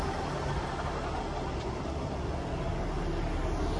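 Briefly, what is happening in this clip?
Scotrail Class 158 diesel multiple unit passing close by, its engine humming steadily over the rumble of wheels on the rails.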